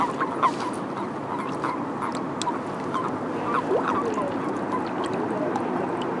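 Breeding chorus of common toads: many short calls overlapping around the pond, with a few faint clicks.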